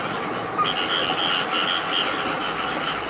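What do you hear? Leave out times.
Frogs calling at night.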